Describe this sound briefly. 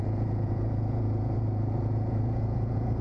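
An ATV engine running steadily during a ride: a constant low drone that holds the same pitch throughout, without revving up or down.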